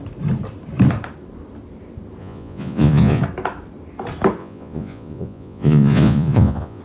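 Objects being handled and set down on a tabletop: a series of knocks, thuds and rustles in bursts every second or two.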